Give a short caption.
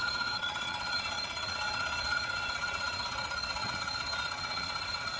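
Railway level-crossing warning bell ringing steadily, the signal that a train is approaching, over a low rumble.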